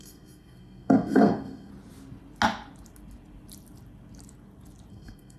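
Two dull knocks as diced tomatoes are tipped from a small bowl into a frying pan of shrimp, then a sharper clink of a metal spoon against the pan, followed by faint light scraping as the spoon stirs.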